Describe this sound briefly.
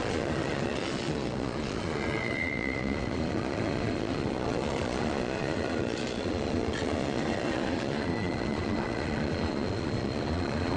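Freight train rolling steadily past, its wheels rumbling on the rail with clicking over the rail joints.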